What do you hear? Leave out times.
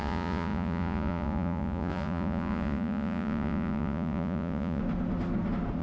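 Race car engine at high revs, heard inside the stripped, roll-caged cabin, its note shifting in pitch a few times.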